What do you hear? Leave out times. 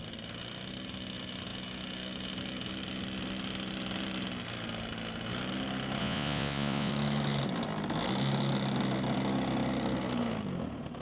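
Model aeroplane's OS 1.60 FX two-stroke glow engine, fitted with a Bisson Pitts muffler, running at low throttle as the plane lands and taxis in. It starts faint and grows steadily louder as it nears, with a few small steps up and down in engine pitch.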